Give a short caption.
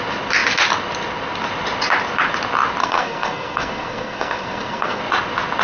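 Origami paper being folded and creased by hand.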